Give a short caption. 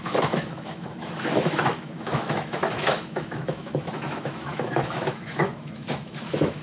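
Cardboard box flaps and plastic packaging being opened and handled: irregular rustling and crinkling with many sharp knocks and scrapes.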